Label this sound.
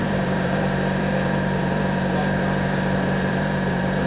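hum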